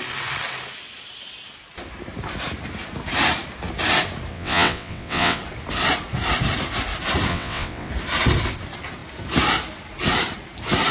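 Freshly roasted grain poured from a steel wok onto a large bamboo tray, a sandy hiss. After a short pause the grain is shaken and swished around a bamboo winnowing tray in rhythmic strokes, about two a second.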